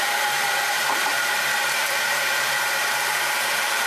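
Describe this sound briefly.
CNC router spindle whining at a high, steady pitch as its bit carves an old oak beam.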